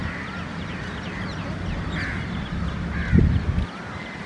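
Crows cawing among other birds chirping, over a steady low rumble. About three seconds in, a brief loud low rumble cuts off suddenly.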